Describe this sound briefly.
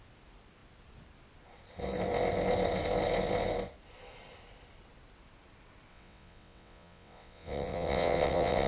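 A man snoring in his sleep.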